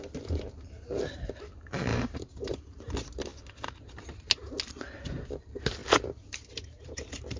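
Plastic trim piece being pushed and worked into place under a car's dashboard by hand: irregular scraping and rubbing of plastic, with a few sharper clicks in the second half.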